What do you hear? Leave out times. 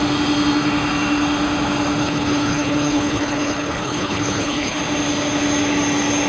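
Boeing 747-400 taxiing, its four turbofan engines at taxi idle: a steady jet whine over a constant hum.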